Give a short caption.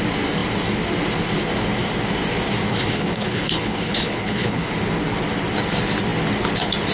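A paper packet of instant chicken broth crinkling in the hand as its powder is shaken out, with a few sharp ticks, over a steady low hum.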